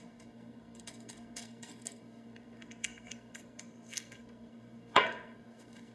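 Small light clicks and rustles of hands handling a small scented-oil bottle among artificial rose petals, then a single sharp knock with a short ring about five seconds in.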